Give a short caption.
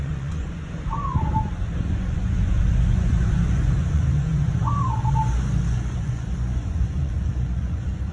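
Zebra dove (perkutut) cooing.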